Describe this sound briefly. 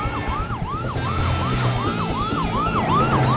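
Police vehicle siren in a fast yelp.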